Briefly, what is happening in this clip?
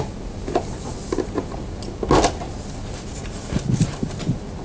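Plastic Blu-ray disc cases and packaging being handled: scattered light clicks and rustles.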